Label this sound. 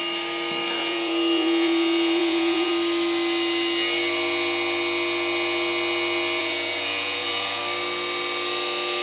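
electric motor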